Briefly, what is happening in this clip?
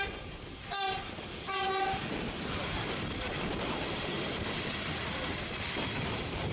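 Train horns trading a long string of short two-tone toots.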